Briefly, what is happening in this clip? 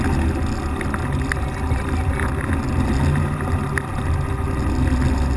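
Ultralight trike's engine and propeller running, with a strong low rumble.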